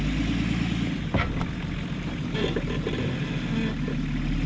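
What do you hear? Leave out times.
Nissan Patrol GR off-roader's engine running steadily at low revs as it crawls up a steep step.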